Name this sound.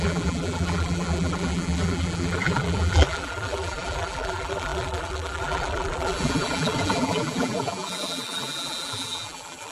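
engine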